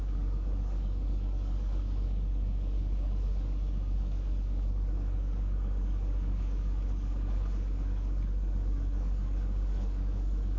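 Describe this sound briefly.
Harbour ferry's engine running steadily underway, a constant low drone with a hum of steady low tones beneath a rushing haze.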